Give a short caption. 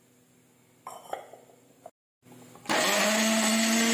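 Electric countertop blender grinding soaked dates, figs, almonds and cardamom in their soaking water. After a few faint clicks.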